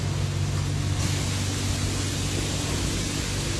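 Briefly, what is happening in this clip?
Steady hiss over a constant low hum.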